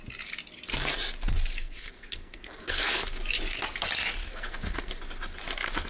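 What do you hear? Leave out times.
Plastic shrink wrap crinkling and tearing as it is stripped off a sealed trading-card hobby box.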